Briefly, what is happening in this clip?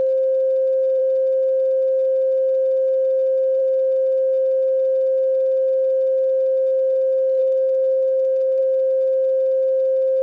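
A single steady pure tone, mid-pitched and unchanging, with faint higher overtones.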